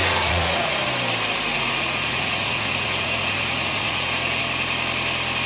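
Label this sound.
car engine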